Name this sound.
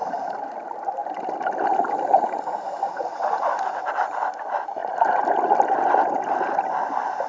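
scuba bubbles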